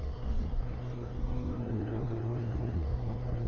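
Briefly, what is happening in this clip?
HJ450 quadcopter's motors and three-blade propellers humming, several tones wavering in pitch as the throttle changes, over a steady low rumble.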